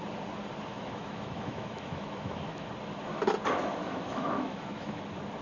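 Small clicks and knocks from a Phillips screwdriver and a fog lamp's housing being handled, bunched about three and a half seconds in, over steady background noise.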